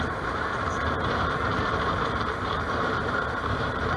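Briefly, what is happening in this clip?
Bumoto Regnum maxi-scooter being ridden through city traffic.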